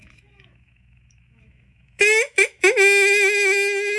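Homemade drinking-straw whistle blown by mouth: after a quiet start, two short toots about halfway through, then a steady, reedy note held to the end.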